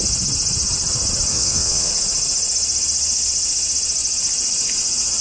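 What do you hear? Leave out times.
Cicada singing close by.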